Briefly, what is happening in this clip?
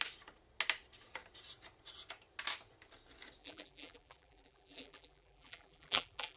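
Wooden strips and hand tools being handled on a wooden workbench.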